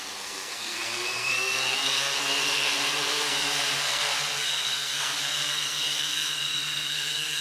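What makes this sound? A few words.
drone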